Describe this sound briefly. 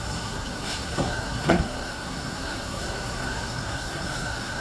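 Saucepan of anchovy and vegetable broth at a hard rolling boil on a gas burner, a steady rushing bubble.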